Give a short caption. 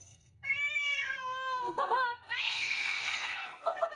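Domestic cat giving two long, drawn-out meows.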